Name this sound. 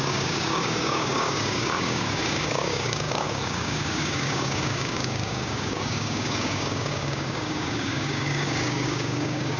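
quad bike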